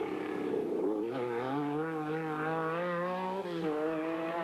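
Rally car engine running hard, its note dropping and climbing again a couple of times with throttle and gear changes.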